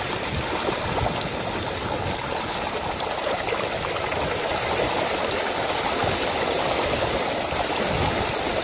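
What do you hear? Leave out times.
Steady rushing of running water, like a stream.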